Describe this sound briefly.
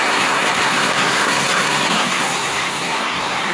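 Model Aerotrain, driven by a CD-drive motor in a Kato truck, running on layout track.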